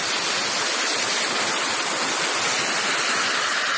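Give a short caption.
Homemade gas-fuelled turbojet engine running, a loud, steady rushing noise from the jet with no change in pitch.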